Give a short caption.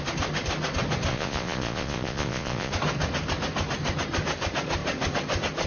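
Chaff cutter (toka) running, its flywheel blades chopping green fodder stalks in a rapid, even rattle over a steady low hum.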